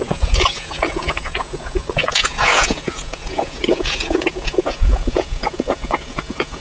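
Mouth sounds of someone chewing and biting a soft, sauce-soaked bun with meat floss: wet smacking and many short clicks, with a few louder squelchy bites.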